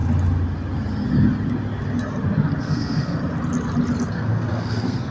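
A car engine idling with a low steady hum, over the even background noise of an outdoor lot.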